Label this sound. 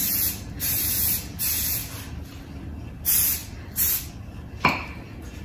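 spray paint can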